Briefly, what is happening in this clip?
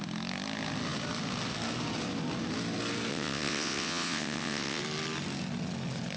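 230cc dirt bike engines racing on a dirt track, the pitch rising and falling again and again as riders rev, shift gears and back off.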